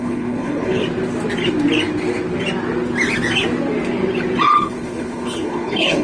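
A pair of budgerigars chattering in courtship, a run of soft short chirps and squawks with one louder chirp about two-thirds of the way through.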